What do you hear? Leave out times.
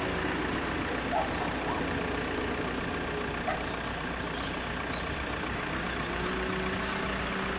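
An engine running steadily at low revs, its hum coming and going in pitch.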